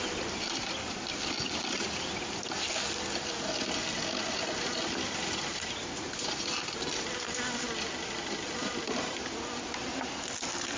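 Bees buzzing faintly around a wooden box beehive, with scattered light clicks and rustles from the wire tie and wooden parts being handled. A cluster of louder knocks comes near the end as the lid is lifted off.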